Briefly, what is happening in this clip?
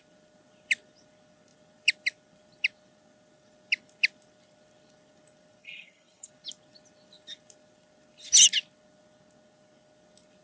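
Common linnets husking seeds from a scattered seed mix: irregular sharp clicks, sometimes two or three in quick succession, as seed hulls crack in their bills.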